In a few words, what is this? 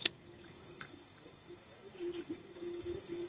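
insect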